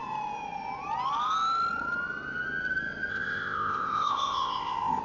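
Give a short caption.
Several police car sirens wailing at once, their slow rising and falling tones overlapping out of step.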